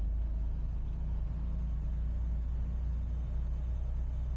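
Semi truck's diesel engine running steadily while driving, heard from inside the cab as a constant low drone.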